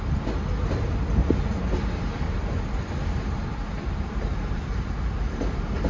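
Freight train cars rolling past over the rails, a steady low rumble of wheels on track, heard from inside a stopped car.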